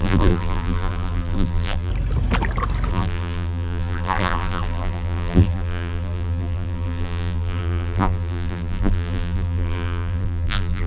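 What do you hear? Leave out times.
Kayak paddling: repeated paddle strokes splashing and dripping in the water, with a few louder knocks.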